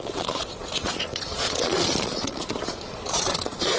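Close-miked eating sounds of a soft cream-filled snow-skin mochi cake (xue mei niang) being torn by gloved hands and bitten into. Small wet mouth clicks come throughout, with two louder crackly stretches around two seconds in and near the end.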